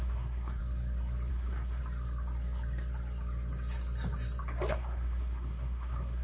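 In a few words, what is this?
lock pick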